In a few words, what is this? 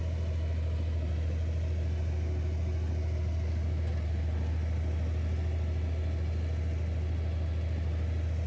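bulldozer engine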